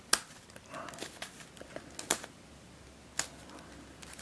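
Sharp plastic clicks and clacks of an mf8 Starminx I dodecahedron twisty puzzle being turned by hand, roughly one a second. The turning is stiff and the corners catch, which the owner suspects comes from tensions set too tight.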